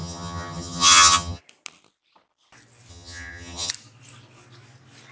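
A brief loud burst of noise about a second in, from hands working with food and bowls, then the sound cuts out suddenly. A few faint taps and one sharper click follow as a knife and a halved red onion are handled on a wooden cutting board.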